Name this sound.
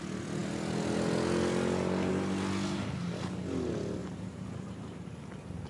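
engine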